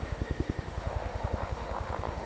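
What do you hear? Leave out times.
Turbine helicopter landing on snow.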